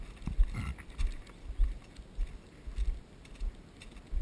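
Bicycle jolting over railroad ties, a string of uneven thumps and rattles, about two a second.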